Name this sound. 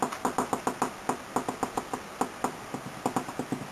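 computer keyboard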